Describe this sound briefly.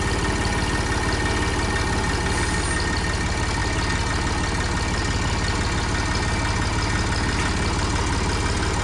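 The engine of an old Massey Ferguson tractor idling steadily, with no change in speed.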